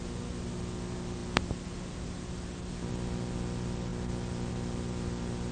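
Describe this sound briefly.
Steady tape hiss with a low electrical hum from an old video dub, with no game sound.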